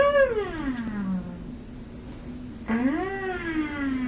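A baby cooing: two long drawn-out vocal sounds, each rising and then falling in pitch, the second beginning about three seconds in.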